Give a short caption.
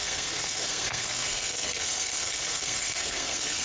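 Steady rush of a stream's flowing water.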